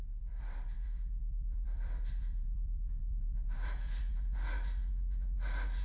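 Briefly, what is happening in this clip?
A woman's frightened breathing.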